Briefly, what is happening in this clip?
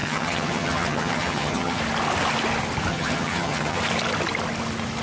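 River ambience: water lapping and splashing with many small ticks, under a faint steady drone from a boat engine.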